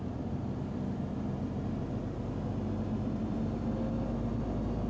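Truck engine running steadily, with road noise, heard from the cab as it rolls along the highway.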